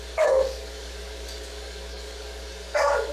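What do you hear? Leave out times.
Dog barking in short, sharp barks.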